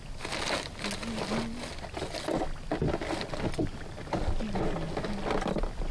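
Scattered light clicks and knocks of a fishing rod being worked and its reel cranked through a retrieve on a boat deck. Two sharper knocks come about a third of the way in and again past the middle.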